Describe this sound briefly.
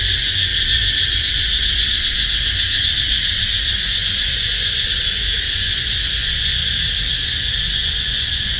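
Dense, unbroken chorus of tropical insects.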